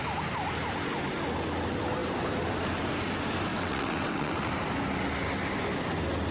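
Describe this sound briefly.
Military tank-transporter trucks passing on a road, their heavy engines and tyres making a steady low rumble.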